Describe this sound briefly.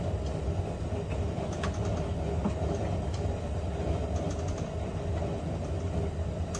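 Steady low background rumble.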